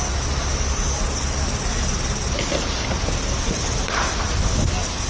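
Insects buzzing steadily in a high-pitched drone, with a single sharp crack about four seconds in from a cricket bat striking a ball in the practice nets.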